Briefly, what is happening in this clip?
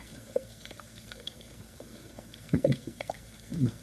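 A husky-type dog gnawing at the rim of a drinking glass: faint, scattered clicks of teeth against the glass.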